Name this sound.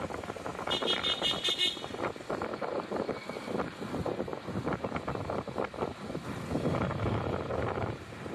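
road traffic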